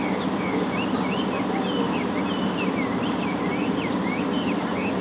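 Birds chirping in a quick run of short rising and falling notes over a steady background rumble.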